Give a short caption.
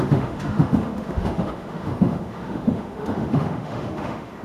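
A horse's hoofbeats on the sand footing of an indoor riding hall.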